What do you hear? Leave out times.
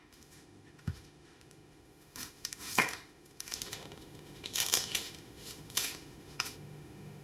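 Chef's knife cutting an onion on a wooden cutting board: a series of separate cuts and taps on the board.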